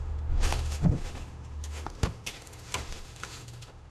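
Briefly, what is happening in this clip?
Footsteps crunching through dry fallen leaves and twigs: irregular crackles.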